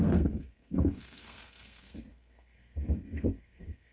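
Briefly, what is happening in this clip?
A string of clicks, knocks and low clunks as a 43-inch flat-screen TV is pushed, shifted and tilted on its metal wall-mount bracket.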